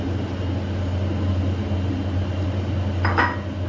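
Steady low mechanical hum in a kitchen, with one brief clink about three seconds in as the glass bowl knocks against the pot while marinated chicken is tipped in.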